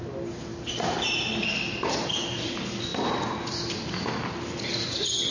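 Tennis rally on an indoor hard court: a serve and then sharp racket strikes and ball bounces about once a second, with sneakers squeaking on the court between shots, echoing in a large hall.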